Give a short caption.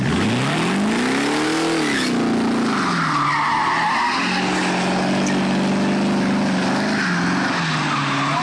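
Supercharged 5.4-litre V8 of a Ford F-150 SVT Lightning pickup revving hard during a burnout.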